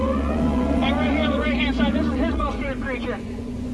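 A man's voice talking over a steady low drone of a tour boat's motor; the lowest part of the drone drops away about two and a half seconds in.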